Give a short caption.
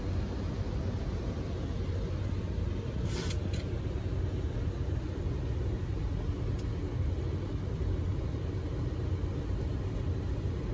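Steady low rumble of airflow and engines heard inside a Boeing 737 MAX cockpit on approach.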